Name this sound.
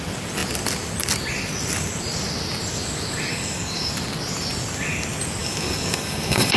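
outdoor ambience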